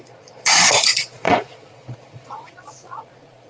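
Plastic wrapper being torn open on a small trading-card box by its tear strip: a short rip about half a second in, then one sharp snap.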